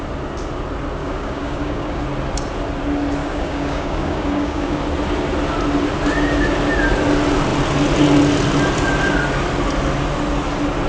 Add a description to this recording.
cyclists on Bristol to Bath trail riding through an old rail tunnel